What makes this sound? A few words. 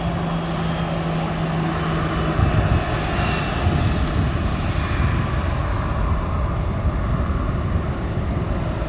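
jet engine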